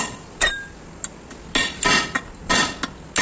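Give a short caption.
Hammer blows on a steel punch driving out the rivets of the old lining on an Ashok Leyland bus brake shoe, with a metallic ring.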